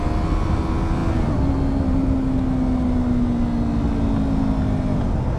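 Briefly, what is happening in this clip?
Yamaha R25's parallel-twin engine through a Proliner TR1R slip-on exhaust.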